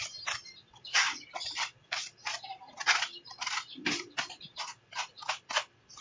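Quick, rhythmic hand strokes scraping on a wall coated with masilya skim-coat putty, about three strokes a second.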